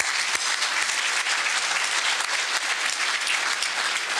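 Audience applauding, a dense, even patter of many hands clapping. Two sharper, closer claps stand out within the first second.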